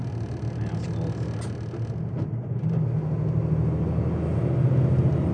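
Crane truck's engine running and road noise heard from inside the cab while driving, a steady low drone that rises a little in pitch about three seconds in and grows slightly louder towards the end.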